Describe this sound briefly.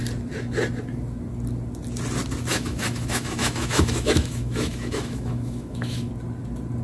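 Small kitchen knife dicing an onion on a wooden cutting board: runs of quick taps as the blade slices through and strikes the board, coming in bursts, over a low steady hum.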